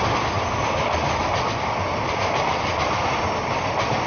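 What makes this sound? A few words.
freight train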